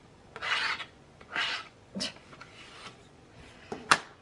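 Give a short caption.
Precision craft knife scratching and scraping on cardstock, with paper rubbing and rustling as the booklet is handled, in short scattered strokes.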